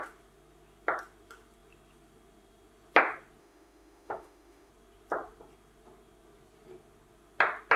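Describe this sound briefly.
Kitchen knife cutting a boiled potato on a wooden cutting board.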